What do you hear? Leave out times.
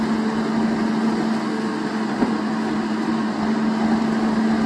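Kobelco SK220 excavator's diesel engine and hydraulics running steadily while a Simex screening bucket works, sifting soil through its screen.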